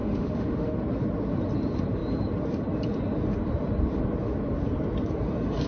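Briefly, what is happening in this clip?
Steady low rumble of a parked car's running engine heard inside the cabin, with a few soft clicks from handling the food containers.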